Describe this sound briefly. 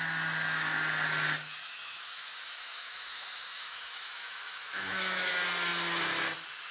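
INGCO mini die grinder with a diamond bit grinding on a glass sheet in three passes.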